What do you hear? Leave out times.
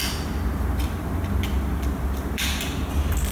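Handling sounds of a plastic wireless-earbud charging case: scattered small clicks and creaks.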